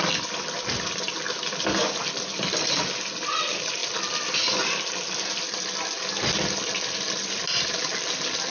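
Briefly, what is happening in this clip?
Metal spoon scraping and knocking against a wooden mortar and an aluminium cooking pot as seasoning is scooped out and the soup is stirred, with a few sharp clanks.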